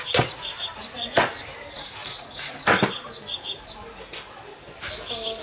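Meat cleaver chopping through a roasted pig's head onto a round wooden chopping block. There are three sharp chops, about half a second, a second and a half, and two and a half seconds in.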